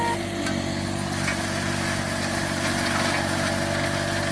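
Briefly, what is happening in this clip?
Green Climber LV600 remote-controlled slope mower's engine running steadily under load while its flail mulching head shreds dense brush and vines.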